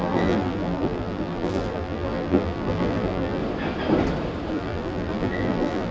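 Running sound inside a 115 series 1000-subseries electric train car (KuMoHa 115-1005) under way: a steady rumble of wheels and running gear with knocks from the rail joints and a brief high wheel squeal about five and a half seconds in.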